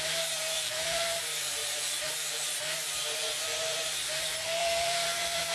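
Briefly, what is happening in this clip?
Electric angle grinder grinding rust off a steel open-end spanner clamped in a vise. A steady hiss of abrasive on metal sits over the motor's whine, and the whine sags in pitch and recovers again and again as the disc is pressed on.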